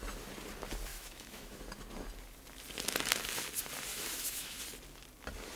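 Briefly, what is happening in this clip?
Hands slowly squeezing and crushing cornstarch-topped gym chalk powder, which crunches and squeaks under the pressure.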